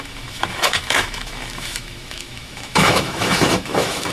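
A cardboard trading-card box being handled and opened, with two sharp clicks about a second in, then the rustle of a foil-wrapped card pack being pulled from its foam insert about three seconds in.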